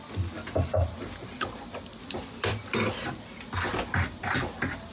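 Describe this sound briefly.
Close-up eating sounds.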